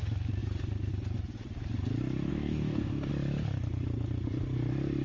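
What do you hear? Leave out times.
Apollo RFZ pit bike with a swapped-in 150cc single-cylinder four-stroke engine, ridden along a rough trail, its pitch rising and falling as the throttle is opened and closed.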